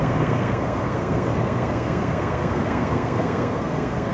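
Distant D445 diesel locomotive hauling a regional train through a rail yard: a low engine hum, clearest in the first second, over a steady rushing noise.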